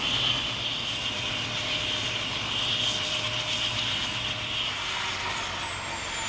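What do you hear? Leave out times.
Bell 505 Jet Ranger X helicopter turbine running, with a steady high whine.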